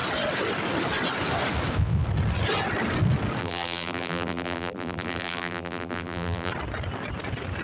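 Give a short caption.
Wind buffeting the microphone on a moving motorcycle, over steady engine and road noise.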